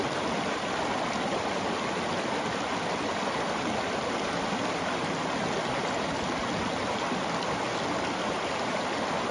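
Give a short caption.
Shallow, stony river running steadily over cobbles and small riffles: a constant rushing and rippling of water.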